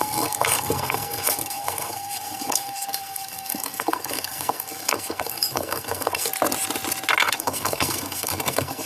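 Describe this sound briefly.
Scattered light clicks, knocks and rubbing from hand work on a wooden vise with steel rods: rubbing wax on with a cloth and winding its threaded-rod handle.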